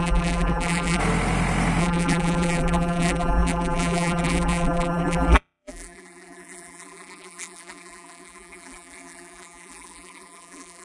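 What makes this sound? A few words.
engine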